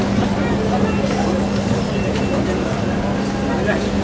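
Busy pedestrian street ambience: indistinct chatter of passers-by over a steady low hum.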